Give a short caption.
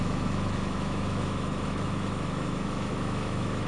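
Miele Supertronic W5000 front-loading washing machine spinning its drum at 1600 rpm: a steady motor hum with a constant higher whine, holding at top spin speed.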